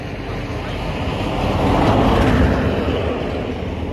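A motor vehicle passing by on the road, its noise swelling to a peak a little after two seconds in and then fading away.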